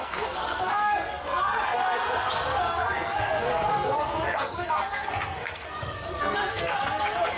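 A basketball being dribbled and bouncing on a wooden gym floor during live play. Shoes squeak and players call out, echoing in the hall.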